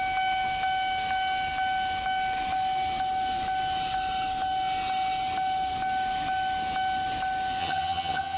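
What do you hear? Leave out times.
A level crossing warning alarm sounds one continuous steady tone over the low rumble of a passing electric commuter train.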